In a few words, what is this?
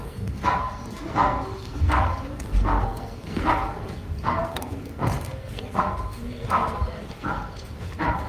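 cat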